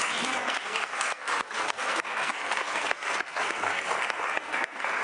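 Audience applauding: a steady round of hand clapping that starts at once.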